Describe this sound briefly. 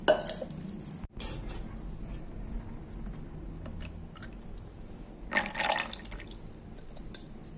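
Liquid ingredients poured into a plastic blender jar over sugar, pouring and splashing in stretches, with a few short knocks in between.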